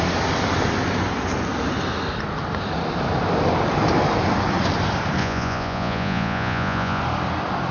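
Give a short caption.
Road traffic: cars passing on a two-lane road, the sound swelling as each one goes by and fading again.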